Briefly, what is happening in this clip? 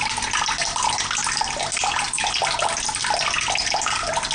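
Water gurgling and trickling steadily, full of small, irregular splashes and drips.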